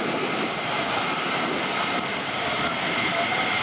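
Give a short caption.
F-15 fighter's twin jet engines running steadily at taxi power: a high whistling whine over a continuous rushing noise.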